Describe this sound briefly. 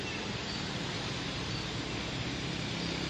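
Steady low rumbling background noise outdoors, with a few faint short high chirps scattered through it.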